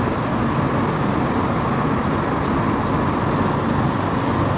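Steady noise of a busy rail station platform as a crowd files onto an escalator and stairs.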